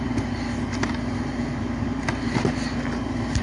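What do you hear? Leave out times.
A plastic Blu-ray case being slid out of its cardboard slipcover and handled, giving a handful of sharp clicks and taps.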